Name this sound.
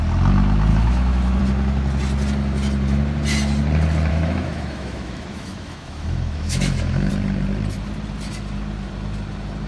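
dump truck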